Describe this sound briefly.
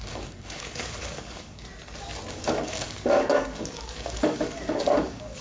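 Frozen potato fries being emptied from a plastic bag into an air fryer basket: the bag crinkles and the frozen pieces knock against the basket.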